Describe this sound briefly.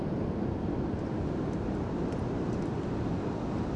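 Steady wash of sea waves and surf, with wind buffeting the microphone. A few faint clicks.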